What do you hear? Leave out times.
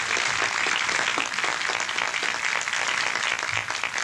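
Audience applauding as the band's final chord ends.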